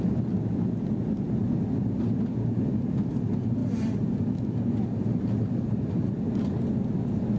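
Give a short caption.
Steady low cabin noise of a jet airliner descending to land: engines and airflow heard from inside the passenger cabin.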